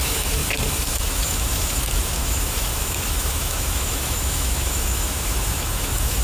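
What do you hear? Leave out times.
Minced garlic sizzling in hot oil in a nonstick frying pan, stirred with a wooden spatula.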